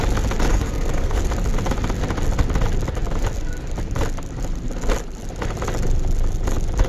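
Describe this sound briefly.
Scooter in motion, heard from a phone mounted on its handlebar: the small engine running under a heavy, steady rumble of wind and road noise on the microphone, with many short knocks.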